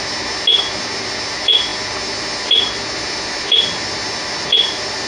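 Cheap Talk 8 communication device beeping: five short, high-pitched beeps, evenly spaced about one second apart.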